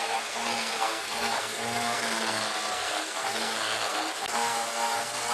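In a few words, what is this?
angle grinder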